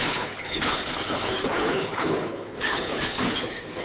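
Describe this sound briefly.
Repeated crashes and clattering of objects being thrown and smashed in a paved yard, with window glass breaking.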